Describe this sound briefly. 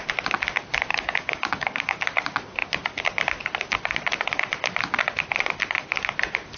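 Fast continuous typing on a NuPhy NOS75 low-profile mechanical keyboard, bottom-mounted and packed with foam dampeners: a dense run of keystrokes with a full, thocky sound and no hollowness.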